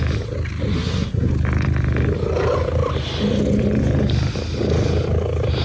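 A domestic cat purring close up, a low continuous rumble.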